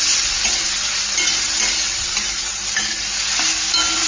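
Onion-tomato masala sizzling in a stainless steel kadai over a gas flame, stirred with a steel spatula that clinks and scrapes against the pan a few times. The loudest clink comes near the end.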